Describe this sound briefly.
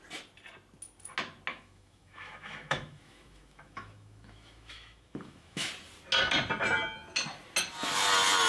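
Scattered metallic clicks and knocks of hand tools working on a bead roller's steel shafts and frame as it is taken apart.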